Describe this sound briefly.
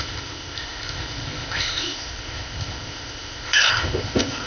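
Kitchen knife cutting boiled salted duck eggs on a wooden chopping board: scraping of the blade through the egg and knocks of the blade on the board, in three spells of activity.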